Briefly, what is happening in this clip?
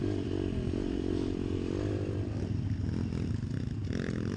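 Single-cylinder four-stroke engine of a YX 140 pit bike being ridden off-road, its pitch rising and falling as the throttle opens and closes, with knocks and rattles from the bike over rough dirt trail.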